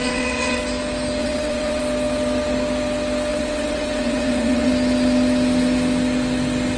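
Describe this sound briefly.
A 5-axis CNC router's HSD spindle gives a steady high whine while it carves a curved wooden chair part.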